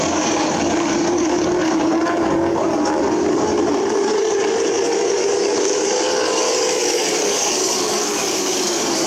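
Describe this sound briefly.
Engines of a pack of short-track stock cars racing around an oval, a continuous loud drone whose pitch slowly rises and falls as the cars lap.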